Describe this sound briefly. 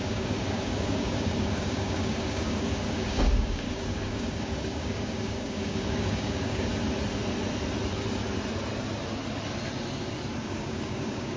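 Steady hum and rush of a large aluminium pot of water at a rolling boil on a gas stove, with a kitchen range-hood fan running. Three sharp knocks against the pot.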